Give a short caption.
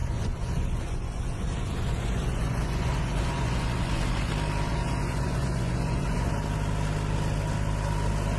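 Massey Ferguson 246 DI 4WD tractor's diesel engine running steadily, pulling a tine cultivator through the soil.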